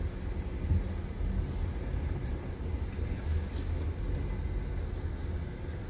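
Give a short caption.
Low, steady rumble inside a Range Rover Velar's cabin as it drives slowly over a rutted dirt track.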